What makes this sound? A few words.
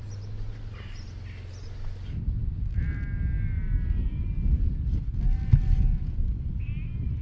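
sheep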